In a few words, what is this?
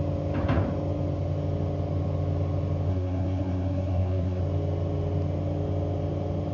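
engine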